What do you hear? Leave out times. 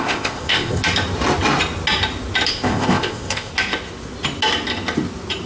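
Hand tools working on a connecting-rod bearing cap, heard as a run of small, irregular metallic clicks and clinks.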